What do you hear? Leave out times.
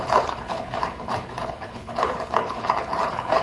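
Experimental film score: a dense, rapid clicking and rattling texture, like a small mechanism, over a steady midrange tone.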